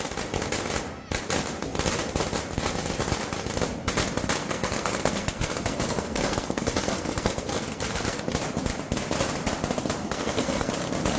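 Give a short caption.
A long string of firecrackers on the road going off in a rapid, unbroken series of loud cracks.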